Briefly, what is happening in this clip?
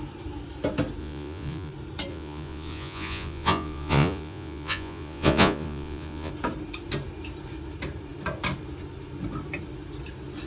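Cookware clattering.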